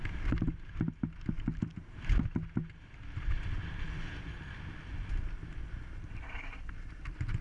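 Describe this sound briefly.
Downhill mountain bike riding on a dry dirt trail: wind buffeting the helmet-mounted camera's microphone as a steady low rumble, broken by frequent sharp knocks and rattles as the bike hits bumps.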